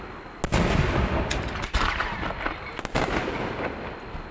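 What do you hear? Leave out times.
Fireworks display: aerial shells bursting in rapid succession, a dense run of sharp bangs and crackle.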